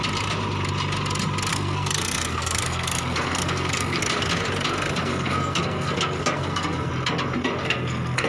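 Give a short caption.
JCB 3DX backhoe loader's diesel engine running under load as its front bucket digs into and lifts soil.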